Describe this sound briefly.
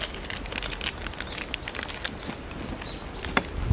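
Wood fire crackling under a pot.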